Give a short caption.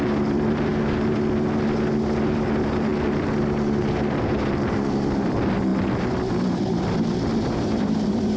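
Homemade go-kart's engine running while driving, its pitch falling and rising with the throttle.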